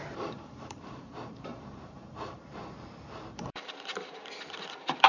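Soft, irregular clicks and taps of typing on a computer keyboard and clicking a mouse, with one sharp, louder knock about four and a half seconds in.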